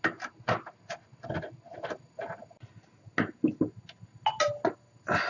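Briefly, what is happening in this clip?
Screwdriver working screws out of a vintage radio's metal chassis inside its Bakelite cabinet: irregular metallic clicks and ticks as the tip engages and turns the screws.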